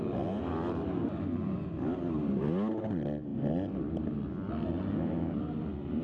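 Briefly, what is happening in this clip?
Several motocross bikes racing, their engines revving hard and dropping off again and again, with more than one engine heard at once. The pitch climbs and falls over and over as the riders work the throttle through jumps and corners.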